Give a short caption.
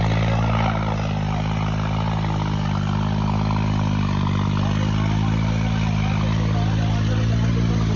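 Tractor's diesel engine held at full throttle, running steadily at high revs under heavy load as it drags a weighted implement through loose dirt in a pulling contest.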